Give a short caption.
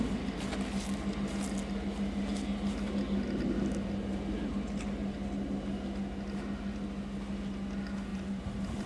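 Ford F-150 pickup's engine idling steadily.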